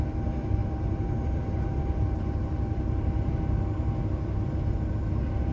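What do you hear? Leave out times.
Heavy truck cab at highway speed: a steady drone of engine and road rumble, with a faint constant hum running through it.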